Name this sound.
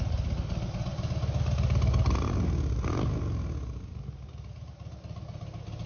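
motorcycle engine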